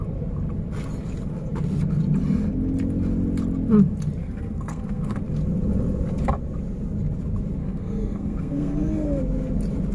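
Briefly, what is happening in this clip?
Steady low hum of a car running while parked, heard from inside the cabin, with chewing and light clicks of a spoon on a paper-wrapped plate.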